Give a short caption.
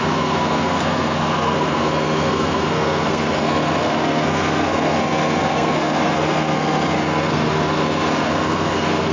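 FlightStar ultralight's engine and propeller droning steadily in cruise flight, heard from inside the cockpit.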